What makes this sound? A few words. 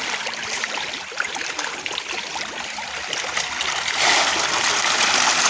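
fish splashing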